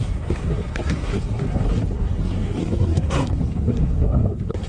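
River water sloshing and splashing around a small dog paddling right at the microphone, with heavy wind rumble on the microphone underneath. A sharper splash comes a little past halfway.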